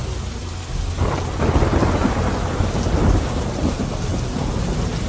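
Heavy monsoon rain falling, with a low rumble that swells about a second in.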